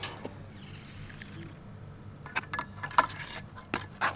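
Metal tongs lifting a cooked mud crab out of a pot of water with a splash and drip, then a string of sharp metallic clinks as tongs and crab knock against a metal colander.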